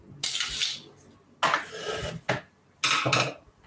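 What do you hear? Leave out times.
Irregular clicks, scrapes and clattering knocks of a screwdriver and the plastic housing of a Singer sewing machine being handled and taken apart on a table. They come in short clusters with quieter gaps between.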